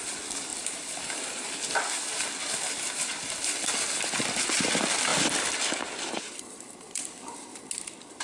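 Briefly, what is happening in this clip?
Branches of a freshly cut sapling rustling and crunching.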